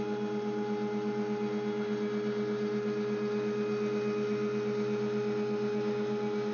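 MakerBot Replicator One 3D printer's stepper motors running at a steady speed: a constant humming whine with a fast flutter that starts abruptly.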